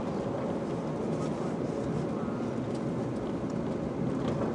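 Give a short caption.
Steady drone of a Toyota Tacoma pickup heard from inside the cab while driving: engine and tyres on a snow-packed road, with a few faint ticks and rattles.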